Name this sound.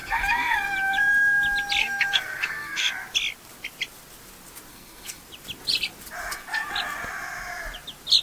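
rooster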